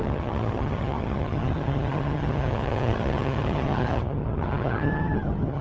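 Small ocean waves breaking and washing up the sand, with wind rumbling on the microphone. A few brief high voices call out about four to five seconds in.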